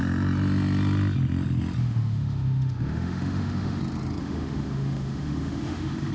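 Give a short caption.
Quad ATV engines running and revving as the quads ride past, the pitch rising and falling with the throttle.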